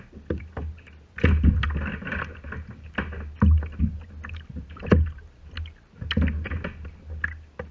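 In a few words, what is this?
waves on hull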